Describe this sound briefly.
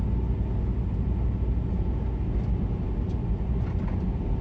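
Semi truck cruising at highway speed, heard from inside the cab: a steady low drone of diesel engine and tyre noise.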